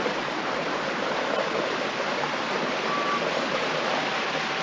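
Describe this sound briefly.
Stream water running and splashing over small stone ledges and falls, a steady rushing.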